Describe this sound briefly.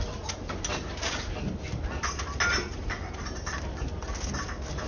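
Irregular light clicks and rustling from a bamboo blind and its cord being handled as the blind is rolled up and tied to the railing.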